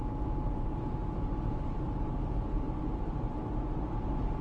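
Steady road and tyre noise inside a car cruising at highway speed, about 106–109 km/h, with a thin steady whine running under it.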